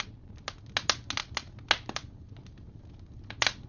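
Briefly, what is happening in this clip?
Fire crackling: irregular sharp pops and snaps, some much louder than others, over a low steady rumble.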